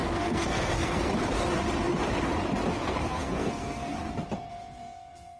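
Enoden tram rolling over a level crossing, its wheels clacking over rail joints several times, with the crossing's warning bell ringing as a steady tone. The sound fades out near the end.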